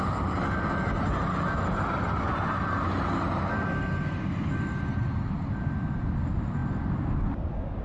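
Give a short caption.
Passing traffic.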